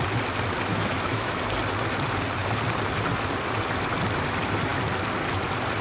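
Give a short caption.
Steady rushing of running water, even and unbroken.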